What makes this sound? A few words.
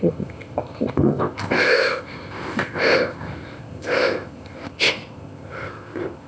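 breathing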